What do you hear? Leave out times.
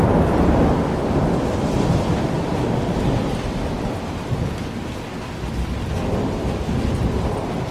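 Thunder rolling over steady rain.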